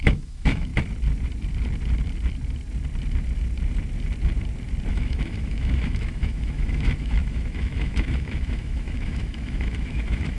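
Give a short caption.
Unpowered soapbox cart coasting fast down an asphalt road, heard from on board: a steady low rumble of wind on the microphone and wheels on the tarmac.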